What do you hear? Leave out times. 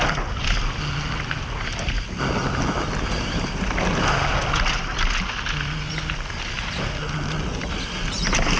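Mountain bike ridden fast down a dirt trail: wind rushing over the camera microphone with a constant rumble of tyres on dirt and frequent clicks and knocks from the bike rattling over bumps and rocks.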